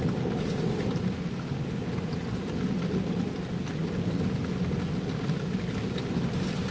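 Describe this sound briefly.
Rain falling steadily in a thunderstorm, with low thunder rumbling through it.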